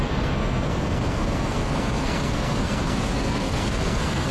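Loud, steady rush of floodwater pouring down a sandstone cascade: reservoir overflow in heavy spring runoff.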